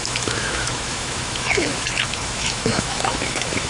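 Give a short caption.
A person biting and chewing a ketchup-dipped breaded chicken nugget, with scattered soft clicks of the mouth at work.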